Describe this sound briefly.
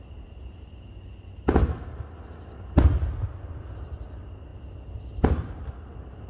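Aerial fireworks shells bursting overhead: about fifteen sharp bangs at irregular intervals, some in quick pairs or clusters, several trailing off in a short echo.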